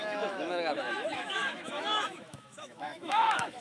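Several voices talking and calling out at once, indistinct and at a distance, with one louder call a little over three seconds in.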